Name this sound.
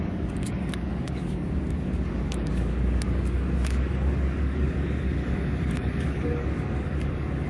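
bird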